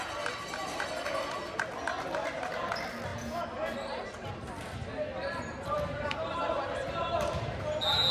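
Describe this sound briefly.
Volleyball rally in an echoing gym.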